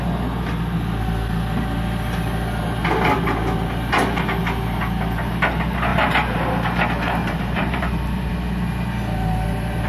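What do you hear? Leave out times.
Diesel engine of a Hitachi EX120 long-reach excavator running steadily under work.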